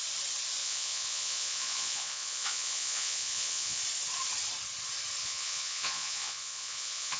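Tofu, fish balls and vegetables sizzling in hot oil while being stirred in a pot: a steady frying hiss with a few sharp clicks.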